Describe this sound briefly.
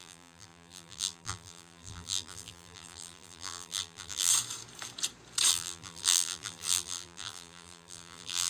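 Hands pressing and squishing a translucent slime, making dense, irregular crackling clicks and pops.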